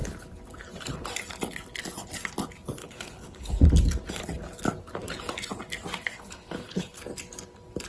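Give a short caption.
A small dog chewing a homemade peanut butter dog cookie: faint scattered bites and chews.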